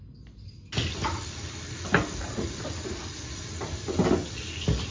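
Water running from a bathroom tap into the sink, starting about a second in, with a few short knocks and scrapes.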